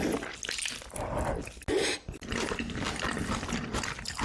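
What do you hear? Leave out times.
Close-miked chewing of braised kimchi: wet mouth sounds with dense, irregular clicks and crunches.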